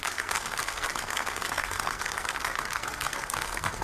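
Audience applauding: a dense, steady clatter of many hands clapping.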